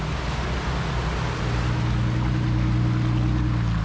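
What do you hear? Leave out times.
Jeep engine running while driving an off-road trail, its pitch rising and falling as the throttle comes on and off.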